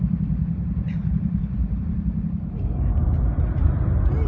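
Freight train rolling along the rails, a steady low rumble of wheels on track. About three seconds in this gives way to the deeper rumble of a diesel-hauled freight train approaching from far off.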